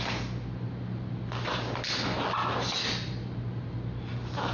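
Karate gi sleeves and jacket swishing and snapping with each sharp hand technique during a kata: a handful of quick, sharp swishes spaced about a second apart, over a steady low hum.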